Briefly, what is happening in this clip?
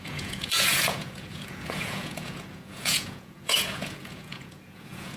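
A spatula scraping and knocking against a steel plate as oil-coated radish slices are tossed and mixed: a few sharp clinks.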